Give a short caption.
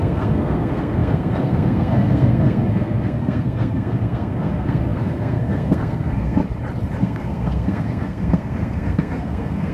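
Passenger carriages of a steam-hauled train running along the track, heard from a carriage window: a steady rumble of wheels on rail.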